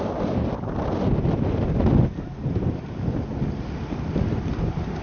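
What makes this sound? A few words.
wind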